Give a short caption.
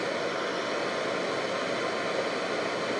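Handheld propane torch burning with a steady, even hiss as its flame plays on a nylon test bar.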